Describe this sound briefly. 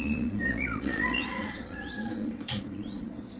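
Birds chirping in the background.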